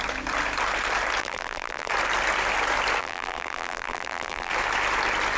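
Audience applauding: many hands clapping in a dense, even patter that builds quickly at the start and then holds steady.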